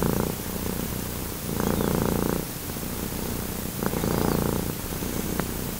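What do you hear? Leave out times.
Tabby kitten purring, faint and close.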